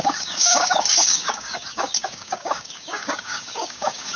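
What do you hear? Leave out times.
Domestic chickens clucking and calling as a flock crowds round, with many quick taps and clicks as the birds peck at shelled corn in an aluminium pot.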